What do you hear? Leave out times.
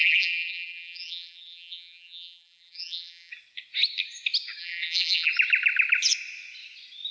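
Songbirds singing in a forest.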